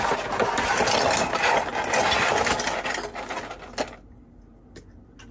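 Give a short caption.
Thin clear plastic blister tray being handled: a few sharp clicks.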